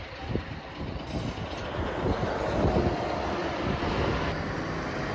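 Full-size coach bus engine running as the bus pulls away and turns slowly past, loudest about two and a half seconds in as it passes closest. Two short low thumps come near the start.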